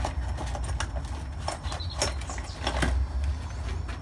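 Irregular light clicks and knocks of tools and small parts being handled on a workbench, over a low steady rumble.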